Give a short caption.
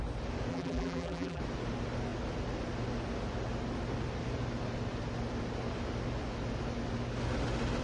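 Ferry's engines droning steadily, heard on the open deck with wind noise over the microphone.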